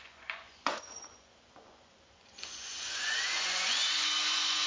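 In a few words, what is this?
cordless drill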